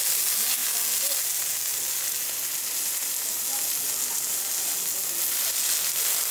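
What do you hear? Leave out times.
Beef steak searing and sizzling on a hot teppanyaki steel griddle.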